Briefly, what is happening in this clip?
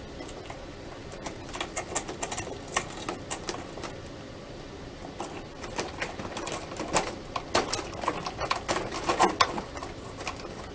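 Hands handling foam RC airplane parts and screws.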